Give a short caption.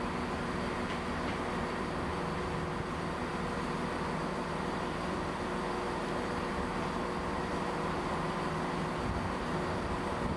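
GWR High Speed Train with class 43 diesel power cars running past and pulling away. A steady diesel engine hum sits over the running noise of the wheels on the rails.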